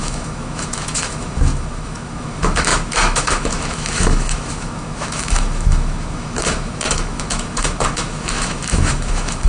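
A deck of tarot cards being shuffled and handled by hand: irregular soft clicks and taps, with a louder tap near the end.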